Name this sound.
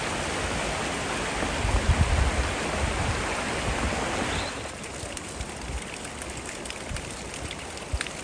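stream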